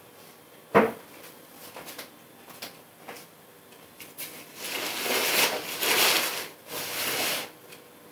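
Two knocks, the second one sharp, followed about four seconds later by rustling that comes in three swells about a second long each.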